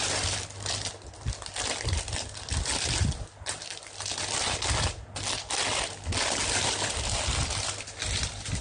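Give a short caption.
A thin clear plastic bag crinkling and rustling in irregular bursts as a doll is worked out of it by hand.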